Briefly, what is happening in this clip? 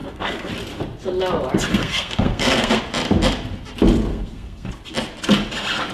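Irregular knocks, thuds and scuffs of a climber's hands and shoes on a plywood bouldering wall, its hold volume and the padded floor as he kicks up into a handstand and hooks his feet overhead, with low voices underneath.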